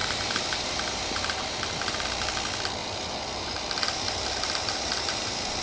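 A small battery-powered toy tank with rubber tracks drives across a wooden floor: its little gear motors run and the tracks rattle with rapid clicking over a steady hiss. The clicking thins out about three seconds in, with one sharper click a second later as it turns.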